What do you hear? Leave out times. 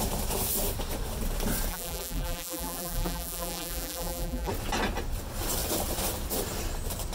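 Handling noises from a metal camping kettle and a glass cafetière: scattered light knocks, clinks and rustles as they are moved and set down.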